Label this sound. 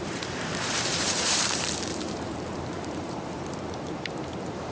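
leaf rustling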